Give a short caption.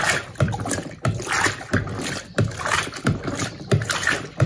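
Electrolux Turbo Compacta 7 kg (LTC07) top-loading washing machine agitating a load of bed linen in water. It gives a rhythmic sloshing and splashing in quick, regular strokes as the agitator swings back and forth.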